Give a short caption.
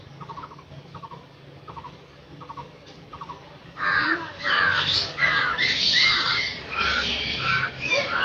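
Crows cawing.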